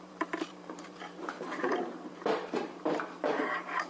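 Irregular knocks, clicks and light clinks of handling noise as the camera is picked up and moved, the loudest about two and a half and four seconds in, over a steady low hum.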